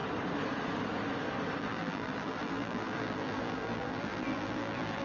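Caterpillar 6015B hydraulic mining excavator's diesel engine running steadily under load, a constant low drone with machinery noise.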